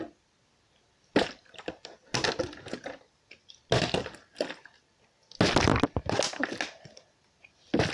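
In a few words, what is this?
water bottle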